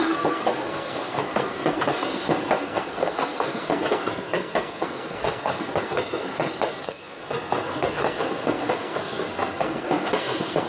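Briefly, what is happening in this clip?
Container freight train rolling away, its wagon wheels clattering over rail joints and points with short, high wheel squeals.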